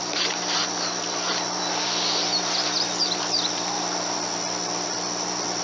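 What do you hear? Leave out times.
Field insects giving a steady, high, unbroken drone.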